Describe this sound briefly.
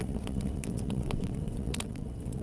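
Wood fire burning.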